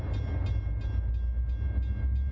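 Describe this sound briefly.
Approaching diesel locomotive, its engine rumble growing steadily louder.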